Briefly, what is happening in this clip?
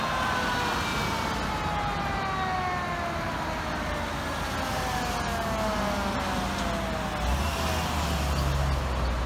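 Fire apparatus siren winding down.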